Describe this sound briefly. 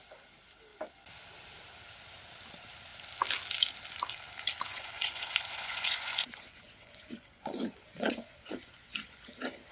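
Onion and masala sizzling in hot oil in a pot over a wood fire, stirred with a wooden spoon.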